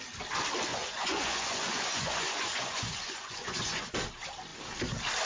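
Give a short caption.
A speared lake sturgeon thrashing in a spearing hole cut through the ice, churning the water in loud, irregular splashes and sloshes.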